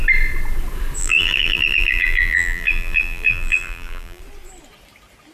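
Bald eagle calling: two quick runs of high, piping, chattering notes, the second longer and stepping down in pitch, over a low rumble. It all fades out about four and a half seconds in.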